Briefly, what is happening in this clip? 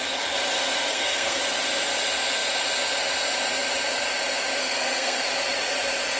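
Hot-air plastic welding gun blowing steadily as HDPE welding rod is fed through its tip along a tank seam: an even rush of air with a steady high whine from the blower.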